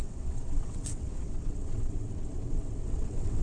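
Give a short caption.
Suzuki Every Wagon kei van with its 660 cc three-cylinder engine driving along: a steady low rumble of engine and road noise.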